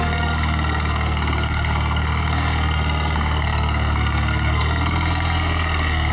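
Ariens GT garden tractor engine running steadily as the tractor pulls a Brinly disc harrow through plowed soil.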